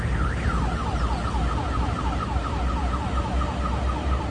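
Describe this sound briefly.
Heavy vehicle engine running.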